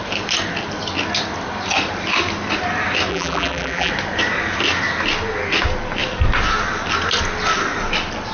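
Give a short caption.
Close-miked eating sounds of a meal eaten by hand: many small wet clicks and squishes as fingers mix rice with fish curry on a steel plate, along with chewing.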